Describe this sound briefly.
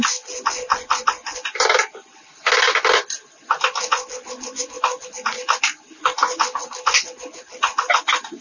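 MIG welding torch stitch-welding a car's rear body panel.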